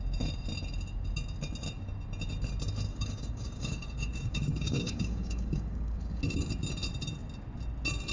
Siilotie, Oulu, Finland - Walking inside a defunct workshop
Walking inside a defunct workshop at nighttime. Stepping on various objects and moving them. Cars moving by on the nearby road. Zoom H5 and LOM Uši Pro microphones.
Pohjois-Pohjanmaa, Manner-Suomi, Suomi, 1 August 2020